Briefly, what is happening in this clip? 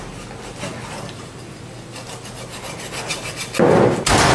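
A cleaver rasping through a pig's head, cutting skin and flesh in three or four drawn strokes.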